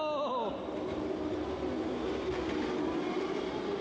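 Razor Crazy Cart electric drift carts running, with a steady motor whine and wheels scrubbing over concrete, echoing in a concrete parking garage. At the very start, a short pitched sound slides down and stops.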